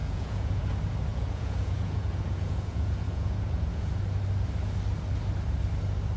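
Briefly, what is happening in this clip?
On board a tour boat under way: a steady low rumble from the engine and wind on the microphone, with water washing past the hull.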